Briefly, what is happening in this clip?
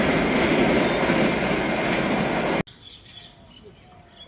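Howrah Rajdhani express of LHB coaches passing at speed.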